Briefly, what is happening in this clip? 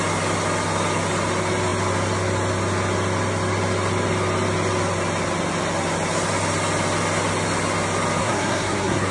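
Wood-Mizer LT70 band sawmill running steadily, its band blade slicing a cookie off an upright deodar cedar log held in a Cookie-Mizer attachment. The machine drone holds at an even level throughout.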